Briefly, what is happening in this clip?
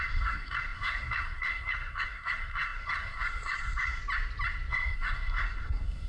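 A wild turkey gobbler gobbles several times in short rattling bursts.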